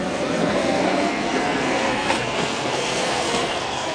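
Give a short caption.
A CKD Tatra tram passing close by.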